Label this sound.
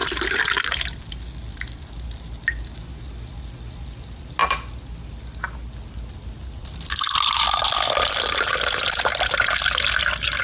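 liquid pouring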